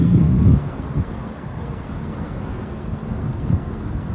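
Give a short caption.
Wind buffeting the microphone.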